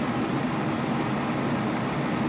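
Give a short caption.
Steady cabin noise of a jet airliner in cruise: an even drone of engines and rushing air heard from inside the cabin, with a faint low hum running through it.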